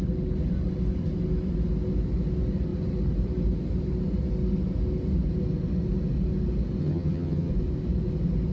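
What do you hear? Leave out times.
Cabin noise of an Airbus A321-231 taxiing, heard from a window seat by the wing: the IAE V2500 engines at idle make a steady low rumble with a couple of steady hums, even throughout.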